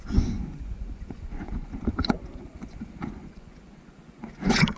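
Sea water sloshing and splashing around a camera held at the water's surface, with scattered small knocks and a louder burst near the end.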